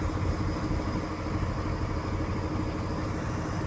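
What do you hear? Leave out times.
GE PowerHaul V16 diesel engine of a Class 70 locomotive running, with a steady hum over a deep rumble.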